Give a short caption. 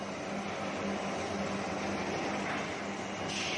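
A steel bar induction heating furnace and its feed line running in a forge shop: a low pulsing hum with a thin high whine over it. Three short hisses stand out.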